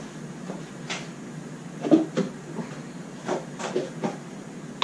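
Objects being moved about on garage shelving, heard as a series of scattered knocks and clatters, the sharpest about five seconds in.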